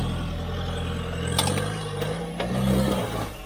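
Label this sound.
4WD engine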